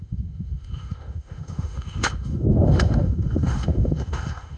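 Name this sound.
footsteps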